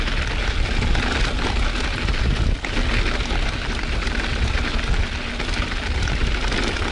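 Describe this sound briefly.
Bicycle tyres rolling over packed snow, heard from the rider's own camera: a steady noisy rush with a fluctuating low rumble from bumps and wind on the microphone.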